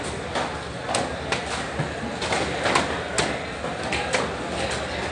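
Knife chopping through a large fish on a wooden block: a string of sharp, irregular knocks, about one or two a second, over the steady din of a busy fish market.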